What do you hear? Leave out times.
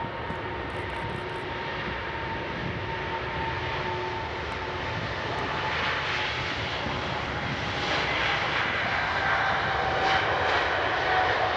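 Boeing 777 freighter's twin GE90 jet engines at takeoff power as it rolls down the runway, lifts off and climbs away.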